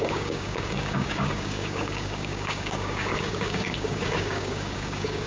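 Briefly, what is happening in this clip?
Close-miked chewing and mouth sounds of someone eating roast chicken, with irregular soft wet clicks and smacks throughout. A low steady hum runs underneath.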